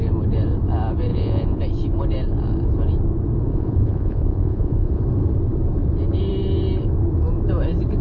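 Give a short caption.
Steady low rumble of road and engine noise inside the cabin of a Proton X50 being driven, with a voice talking on and off over it.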